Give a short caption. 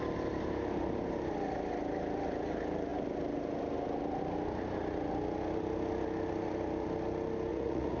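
Go-kart engine heard from the kart itself, running continuously, its pitch climbing and dropping again several times as the kart speeds up and slows around the track.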